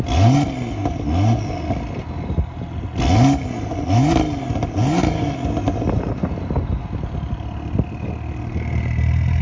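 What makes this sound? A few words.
car exhaust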